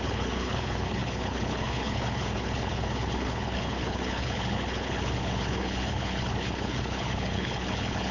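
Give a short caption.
Craftsman single-stage snowblower's 5 hp Tecumseh engine running steadily, its paddle auger spinning. The auger keeps turning whatever the control is set to, which is not normal.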